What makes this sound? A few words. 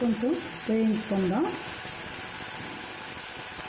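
frying pan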